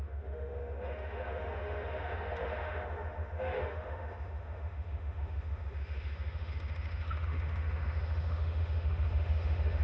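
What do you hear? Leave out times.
Steam locomotive 3237, a NSW C32 class 4-6-0, hauling a passenger train, its exhaust beating rapidly and growing louder as it approaches.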